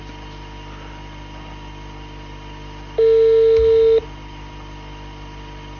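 Telephone ringback tone: one steady beep about a second long, a little past the middle. It is the sign that the number dialled is ringing and the call has not yet been answered.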